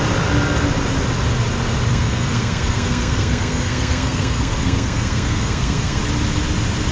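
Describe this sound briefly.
Car driving: steady road and tyre noise over a low rumble, with a faint engine hum that drifts up and down in pitch.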